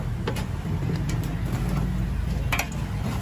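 Metal scoop digging into a bin of lump charcoal, giving several sharp clinks and scrapes over a steady low rumble.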